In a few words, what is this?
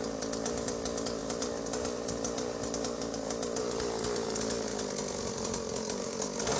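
chainsaw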